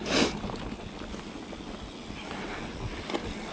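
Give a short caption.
Riding noise from a full-suspension mountain bike rolling down a dirt singletrack: steady wind rush on the camera microphone over tyre and drivetrain rattle.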